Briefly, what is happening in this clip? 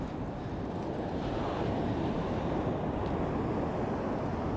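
Steady roar of ocean surf breaking on the beach.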